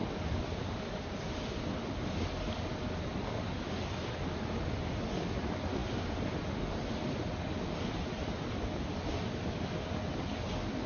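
Regal motorboat under way: its engine runs steadily beneath a wash of water along the hull, with wind buffeting the microphone.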